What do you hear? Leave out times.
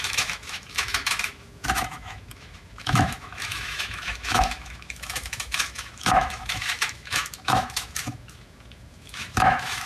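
Chef's knife cutting a long green pepper on a wooden cutting board: irregular sharp knocks of the blade striking the board, some much louder than others, with softer slicing sounds between them.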